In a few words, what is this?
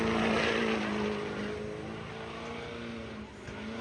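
car engine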